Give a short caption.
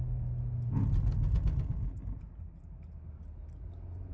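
Hyundai Tucson heard from inside the cabin while driving slowly on snow: a steady low engine and road drone that climbs in pitch as it speeds up.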